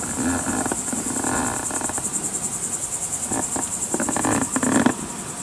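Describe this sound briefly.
Evening chorus of crickets: a steady high-pitched trill that runs on throughout.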